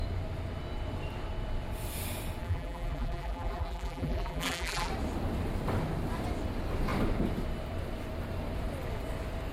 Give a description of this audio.
soundwalk in the Zhongxiao Fuxing Station, Sony PCM D50 + Soundman OKM II